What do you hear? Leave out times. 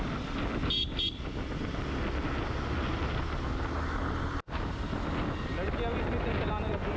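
Wind noise and engine rumble from a sport motorcycle riding at speed through city traffic, heard from a rider-mounted action camera.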